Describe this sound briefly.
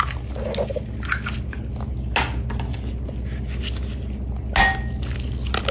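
Eggs being cracked into a glass bowl: small crackles and taps of the shell.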